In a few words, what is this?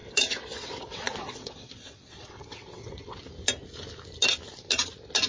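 pots and pans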